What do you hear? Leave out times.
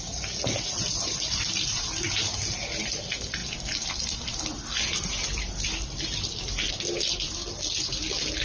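Pet urine treatment being sprayed onto a rug.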